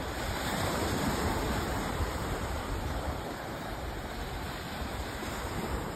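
Gulf of Mexico surf washing onto the beach, with wind buffeting the microphone.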